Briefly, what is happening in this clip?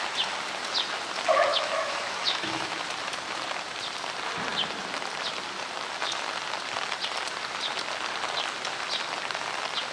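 Heavy rain falling steadily.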